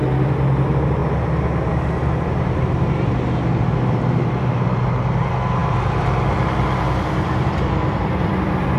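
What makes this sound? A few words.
truck horn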